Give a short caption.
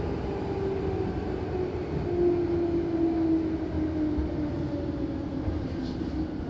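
Meitetsu 6500 series electric train heard from inside the car, slowing down: the traction motors' whine falls steadily in pitch over running and rail noise as the train brakes for a station.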